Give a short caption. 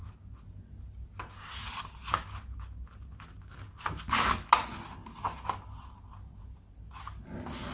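A sheet of paper being folded in half and creased by hand: the paper rustles and slides, and fingers rub along the fold. The sounds come in short bursts with quiet gaps.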